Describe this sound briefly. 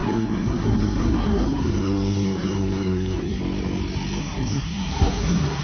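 Honda TRX250X quad's single-cylinder engine running while ridden over grass, its note rising and falling with the throttle.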